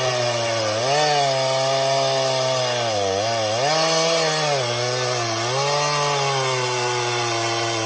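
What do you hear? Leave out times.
Stihl MS391 two-stroke chainsaw cutting at full throttle through a thick hickory trunk.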